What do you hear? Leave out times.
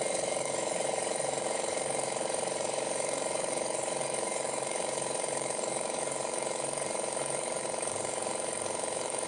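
MINBAO 220 V oil-free 'silent' air compressor running steadily with its intake filter-silencer removed: a loud, even drone with a fast regular pulse, reading about 82 dB on the sound meter.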